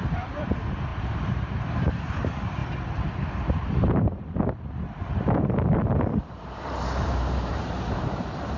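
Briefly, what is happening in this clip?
Wind buffeting the microphone of a moving vehicle over the steady noise of road traffic, mostly motorcycles and cars.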